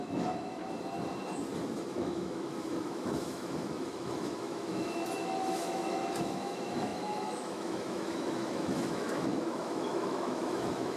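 Hong Kong double-decker electric tram running along its rails, a steady rolling rumble and rattle with thin wheel-squeal and whine tones that come and go.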